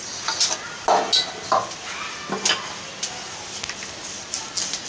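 Scattered light knocks and clicks of kitchen handling: a steel bowl, dough set down on a stone counter and a wooden rolling pin being picked up. The loudest knock comes about half a second in, with a few quicker taps after it.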